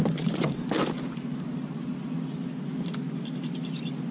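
A few sharp knocks and clatters on a plastic fishing kayak in the first second, then a steady low electric hum.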